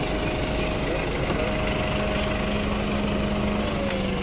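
Isuzu 600P aerial work platform truck's diesel engine idling steadily, with a thin steady whine that drops in pitch near the end.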